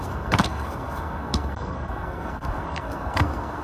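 Trainers striking stone paving as a runner sprints, a few sharp footfalls, the clearest about half a second in, over a low rumble of wind on the microphone.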